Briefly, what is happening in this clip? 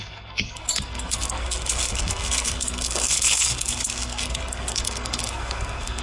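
A hammer driving a plastic felling wedge into a saw cut in a large trunk to open the kerf.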